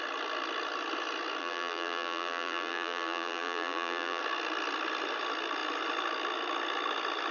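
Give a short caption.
Farm tractor diesel engines running steadily while the tractors pull rotary tillers through a flooded rice paddy.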